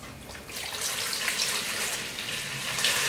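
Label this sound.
wire brush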